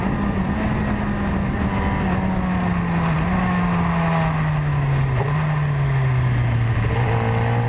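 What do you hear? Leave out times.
Motorcycle engine under way.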